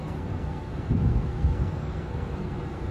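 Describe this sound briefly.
Inside the cabin of a Kintetsu 6400 series electric train standing at a platform: a steady hum of onboard equipment.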